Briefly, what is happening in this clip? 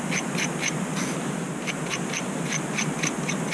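Scratching and combing at the scalp through long hair to loosen dandruff flakes.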